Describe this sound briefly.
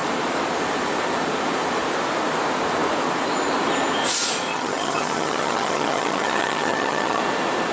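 Eight-car Senboku Rapid Railway electric train (6300 series coupled with 6200 series) pulling out of the station: a steady running noise.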